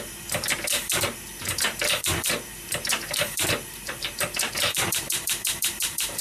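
Gas stove burner's igniter clicking over and over as the control is held, a rapid run of sharp ticks that quickens in the second half and stops shortly before the end, with the burner lighting under the pan.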